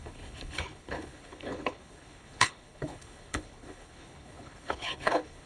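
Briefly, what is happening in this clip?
Knife cutting lamb testicles on a cutting board: faint, scattered scraping and rubbing strokes.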